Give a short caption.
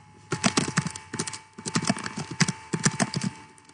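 Typing on a computer keyboard.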